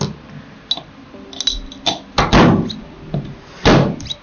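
Metal engine parts clinking and knocking as cylinder liners are fitted into the aluminium block of a Toyan FS-L400 inline-four model engine and pushed down with a metal tool. A string of sharp metal knocks, the loudest two about two and a half and four seconds in, each ringing briefly.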